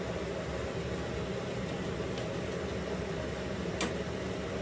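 Steady rushing hum from a gas stove with tea boiling and food frying in a wok. About four seconds in, a single metal clink as the wire-mesh strainer ladle knocks against the wok.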